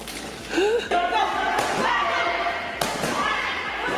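A laugh and a gasp, then a couple of sharp slaps about a second apart: taekwondo kicks landing on a handheld kick paddle, with voices behind.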